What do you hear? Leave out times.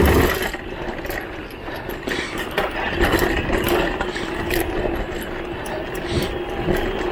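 Voltbike Enduro e-bike's electric motor whining at a steady pitch under pedal assist, with rattles and knocks from the bike jolting over bumpy single track.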